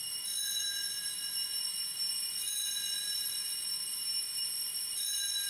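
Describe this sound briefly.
Altar bells rung at the elevation of the consecrated host.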